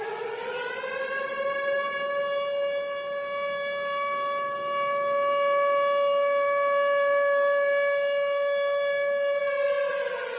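Tornado warning siren sounding one slow cycle: its pitch rises over about two seconds, holds one steady note for about eight seconds, then begins to fall near the end.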